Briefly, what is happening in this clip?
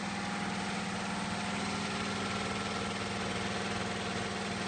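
Three-cylinder piston air compressor driven by a 10-horsepower electric motor, running steadily under load as it pumps the tank up, with a strong steady hum.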